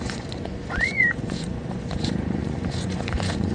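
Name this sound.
cat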